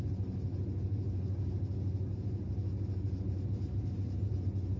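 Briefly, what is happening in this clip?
Scania K410 coach's rear-mounted DC13 inline-six diesel running on the road, heard from the upper deck as a steady low drone.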